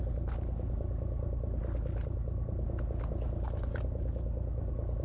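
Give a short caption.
Fishing boat's engine idling steadily with a low rumble and an even pulsing beat, with scattered light knocks and scrapes on deck.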